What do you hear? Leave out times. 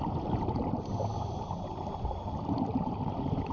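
Underwater sound during a scuba dive: a dense, steady rumble and gurgle of water and bubbles.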